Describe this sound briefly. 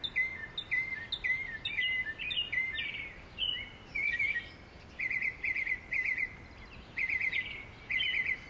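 Northern mockingbird singing: a long run of varied phrases, each made of the same note repeated several times in quick succession before switching to a new one.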